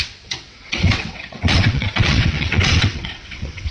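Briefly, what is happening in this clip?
Motorcycle engine being started: a few short firing bursts and coughs.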